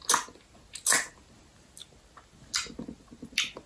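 Lip smacks and mouth clicks of someone tasting a sip of beer, about four short smacks a second or so apart.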